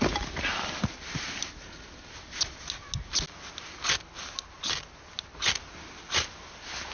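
A hand-held fire-lighting tool worked again and again over fire-starter sticks in a steel fire pit, making a series of sharp, irregular clicks or strikes, with softer handling noises before them.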